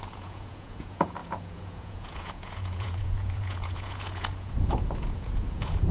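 Small parts being handled by hand, giving a few light clicks and crinkling sounds over a steady low hum. From about four and a half seconds in, a louder low rumble comes in.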